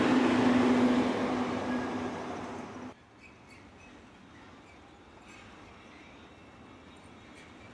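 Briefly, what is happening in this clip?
Freight train with a locomotive approaching and passing close by, its rumble of wheels on rails and steady low engine hum growing louder to a peak.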